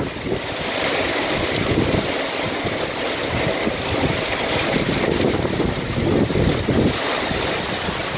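Heavy wind-driven rain hissing steadily, with irregular gusts of wind buffeting the microphone.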